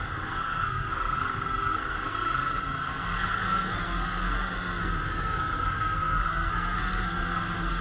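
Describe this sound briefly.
Polaris snowmobile engine and track running steadily at trail cruising speed, with a steady high whine over a low rumble.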